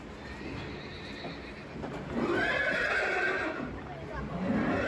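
A horse whinnying: one loud, wavering call about two seconds in, and a second, lower call near the end.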